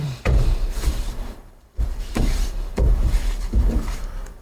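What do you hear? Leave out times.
Soft thuds and taps of things being handled and set down on a padded table mat.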